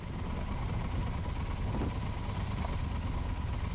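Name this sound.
motorcycle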